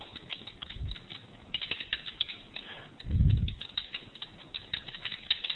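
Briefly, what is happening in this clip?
Typing on a computer keyboard.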